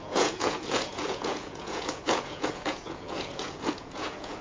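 A woven straw mat scratched and rustled in short, irregular bursts as a cat paws at it.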